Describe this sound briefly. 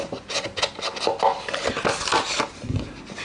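Round foam ink-blending tool dabbed and rubbed along the edge of a sheet of patterned paper: a run of quick, irregular taps and scuffs on the paper.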